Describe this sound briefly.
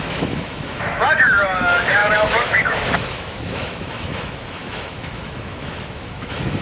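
Freight train of autorack cars rolling slowly past on the rails: a steady rumble of wheels with faint irregular knocks, and wind buffeting the microphone.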